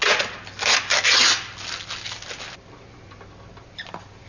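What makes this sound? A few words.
plastic packaging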